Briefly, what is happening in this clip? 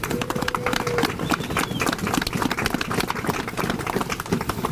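A crowd applauding: many separate hand claps in a steady patter, with a few voices under it.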